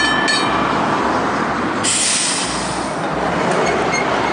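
Restored electric streetcar rolling slowly on curved track: a steady low rumble, two brief high-pitched tones near the start, and a short burst of hiss about one and a half seconds in.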